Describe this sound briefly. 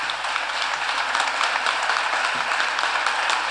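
Audience applauding: many hands clapping, starting suddenly and keeping up steadily.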